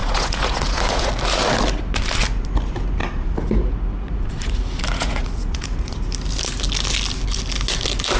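Foil trading-card packets rustling and crinkling as they are handled out of a cardboard box, then a packet being torn open, with the loudest crinkling and a few sharp snaps near the end.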